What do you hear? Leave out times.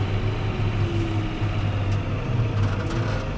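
Fendt 724 Vario tractor's six-cylinder diesel engine running steadily under way, with a whine that rises and falls slowly in pitch as the tractor speeds up and slows.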